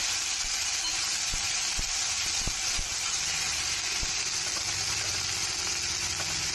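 Chopped onions, tomatoes and ginger-garlic sizzling steadily as they fry in a stainless steel kadai, stirred with a steel spatula that scrapes and knocks against the pan now and then.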